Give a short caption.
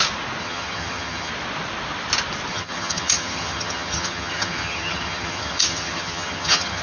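Wood fire crackling in a small wood-burning camp stove.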